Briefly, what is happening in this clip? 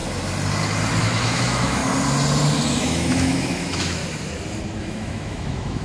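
A motor vehicle driving past.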